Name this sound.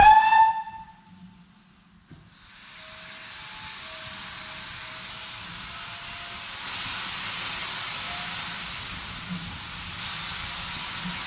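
steam locomotive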